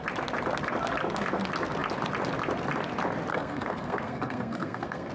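Large audience applauding, many hands clapping, dying away near the end.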